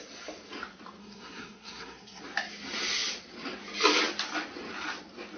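People crunching and chewing mouthfuls of Pringles crisps, a steady run of small crackling bites, with two louder crunchy rustling bursts about three and four seconds in.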